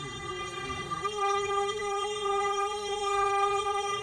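Car horn held down in one long, steady, unbroken blare, set off by a dog leaning on the steering wheel.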